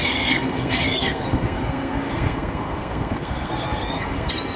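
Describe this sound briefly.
Gulls giving short, scattered squawking calls over a steady low rumble of wind on the microphone.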